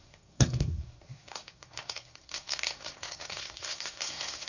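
A single thump about half a second in, then a small clear plastic bag crinkling in the hands as it is opened.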